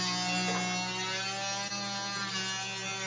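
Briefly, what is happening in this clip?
Handheld power tool with a cutting disc cutting into the microwave's metal casing, its whine wavering in pitch as the disc bites.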